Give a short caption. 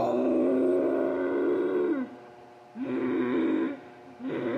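A person's voice making grunting, groaning ape noises for a toy gorilla.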